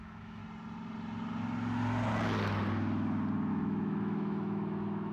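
A motor vehicle driving past close by, its engine hum and tyre rush swelling to a peak about two seconds in, then staying loud as traffic goes on.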